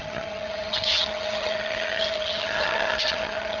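A variable-speed DC motor on a knife-sharpening machine runs steadily, spinning its wheels with an even hum. There is a light click about a second in and another near the end.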